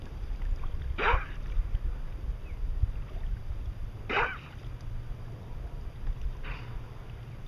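Sea kayak on calm water: a steady low rumble of wind on the microphone, with three brief soft swishes a couple of seconds apart, typical of paddle strokes.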